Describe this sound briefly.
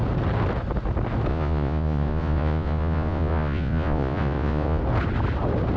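Steady wind rush on the microphone with a TVS Ntorq 125 Race XP's single-cylinder scooter engine and tyre noise underneath, cruising at a constant speed of about 80 km/h.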